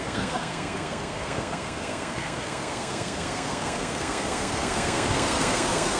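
Steady rushing wind noise outdoors, growing a little louder toward the end.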